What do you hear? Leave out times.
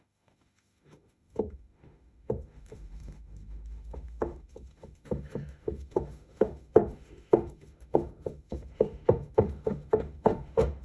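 Large kitchen knife chopping soft roasted eggplant flesh on a plastic cutting board.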